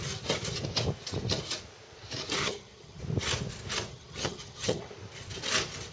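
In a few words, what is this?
hull scraper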